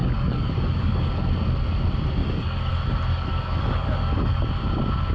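Heavy lorry's diesel engine running steadily while it powers the truck-mounted crane lifting a load, with wind buffeting the microphone.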